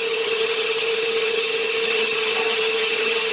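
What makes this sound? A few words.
miter saw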